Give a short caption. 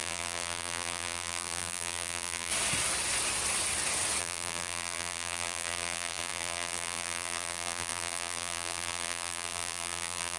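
Chicken livers in masala sizzling and bubbling in a frying pan, a steady hiss.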